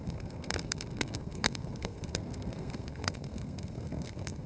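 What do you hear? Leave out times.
Wood fire crackling in a fireplace: a steady low rumble of the flames with irregular sharp pops and snaps, several of them standing out clearly.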